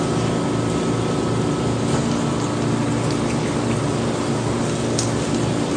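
Vegetables sizzling steadily on a hot grill pan over a low steady hum, with a few faint clicks.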